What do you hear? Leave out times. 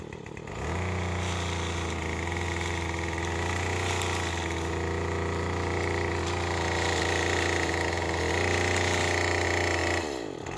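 Small gas string trimmer engine idling unevenly, its speed sagging and picking back up several times.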